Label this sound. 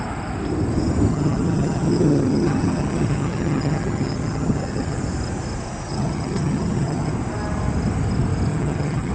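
cricket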